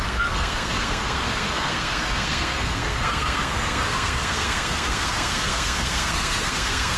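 Pond fountain jets splashing into the water, a steady hiss of falling water, with wind buffeting the microphone as a fluctuating low rumble. A few faint bird chirps come through now and then.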